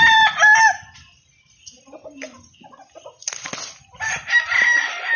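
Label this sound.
rooster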